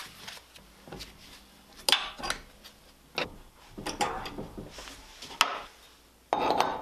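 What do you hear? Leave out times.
Gloved hands working a wedged drive belt loose from the pulleys of a riding-mower deck: irregular metal clanks and clinks with rubbing and scraping in between.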